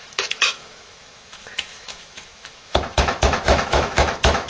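A metal spoon knocking and scraping against a slow-cooker crock while scooping out thick cooked soap: a quick run of sharp clinks starting about three seconds in, after a couple of faint clicks at the start.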